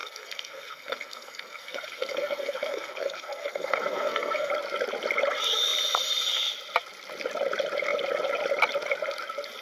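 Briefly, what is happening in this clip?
Scuba diver breathing through a regulator underwater.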